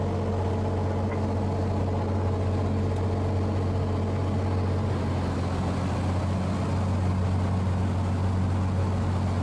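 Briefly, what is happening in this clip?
Single-engine propeller airplane's engine and propeller heard from inside the cockpit, a steady drone with wind noise, on final approach and through the landing rollout.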